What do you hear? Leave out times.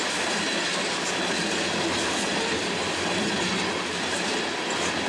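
Freight train of black tank cars rolling past close by: a steady rumble of steel wheels on rail with repeated clicking as the wheels cross rail joints.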